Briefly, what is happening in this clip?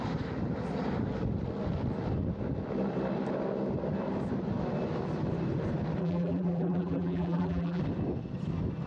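PZL W-3A Sokol helicopter in flight: the rapid chopping of its main rotor over a steady high whine from its twin turboshaft engines.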